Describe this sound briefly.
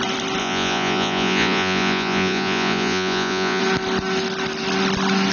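Robotic wire-feed (MIG/MAG) welding arc running on a steel box beam: a steady crackling hiss, with a steady hum underneath.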